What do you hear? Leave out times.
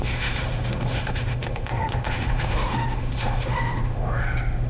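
Paper crackling and rustling with many small clicks as the pages of a hardcover picture book are handled and turned; the pages are somewhat sticky.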